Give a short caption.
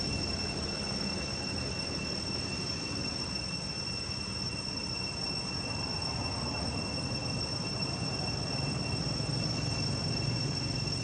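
A steady, high-pitched insect drone, like a chorus of cicadas, holds one even pitch over a low, steady rumble.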